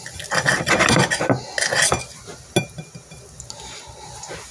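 Kitchen utensils clinking and clattering against a dish while raw chicken is cut into pieces: a run of quick clinks in the first two seconds, then one sharp click nearly three seconds in.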